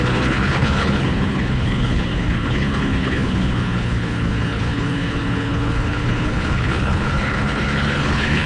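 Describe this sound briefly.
Ducati Panigale V4S's Desmosedici Stradale V4 engine pulling in first gear, heard on board.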